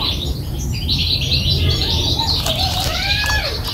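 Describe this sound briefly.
European goldfinches twittering, a run of quick high chirps with a few sliding notes.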